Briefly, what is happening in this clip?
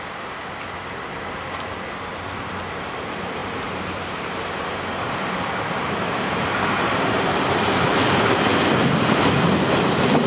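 A locomotive-hauled train approaches and passes.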